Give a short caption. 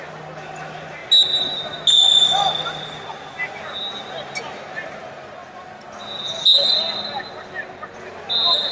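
Sports-hall ambience in a wrestling arena: background chatter of voices with frequent short, high-pitched squeals. A few sharp knocks stand out.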